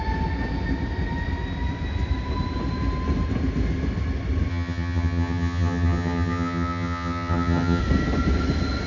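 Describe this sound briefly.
Electric train accelerating.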